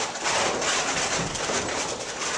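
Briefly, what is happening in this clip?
Water-powered sawmill running, its wooden cog wheel meshing with a wooden trundle gear, wood on wood, with a dense continuous clatter of knocks.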